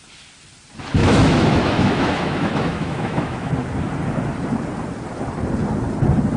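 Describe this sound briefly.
Surf breaking on a beach of rounded stones.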